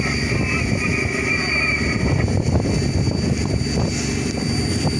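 Fishing boat's engine running steadily. It cuts off suddenly near the end.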